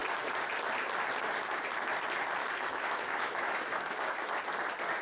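Audience applauding, a dense, steady clapping that holds at an even level.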